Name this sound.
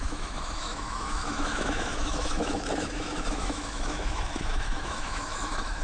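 car horn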